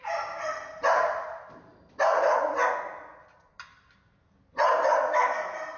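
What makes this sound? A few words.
dog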